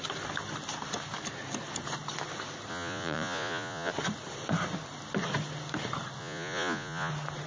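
Footsteps and knocks on a wooden deck and its stairs: a run of irregular light taps, then a few heavier thumps about half a second to a second apart, over a low steady hum.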